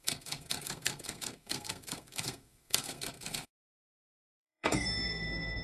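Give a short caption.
Typewriter keys clacking in a quick, uneven run as text is typed out.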